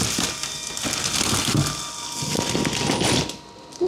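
Packaging rustling and crinkling in irregular crackles as a new replacement part is worked out of it by hand.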